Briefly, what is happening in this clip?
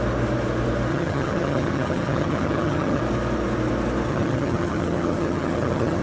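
Laser engraving machine running as it engraves a glass bottle turned on a rotary attachment: a steady mechanical hum with a few constant low tones.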